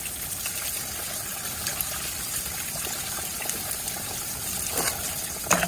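Small mountain spring trickling and splashing down a rock face, with a plastic water bottle held in the flow to fill it. A few short clicks near the end.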